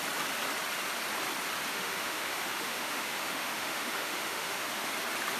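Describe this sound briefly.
River water rushing over rocks in shallow rapids.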